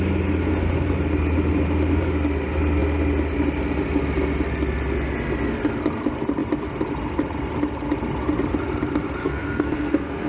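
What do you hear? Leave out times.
Triumph Tiger Explorer XRx motorcycle's three-cylinder engine running under way, heard from the bike with a steady rush of noise.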